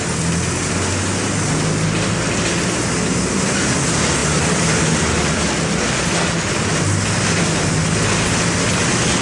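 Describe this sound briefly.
Mercedes-Benz OF-1722M bus's OM-924 LA four-cylinder inline turbodiesel running under way, heard from inside the Apache Vip II coach body. The engine note rises and drops several times over a steady haze of road noise.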